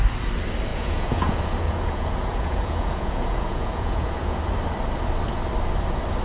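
Steady low rumble and hiss of an air-conditioned office, with a few faint clicks from keyboard and mouse and a brief bump just under half a second in.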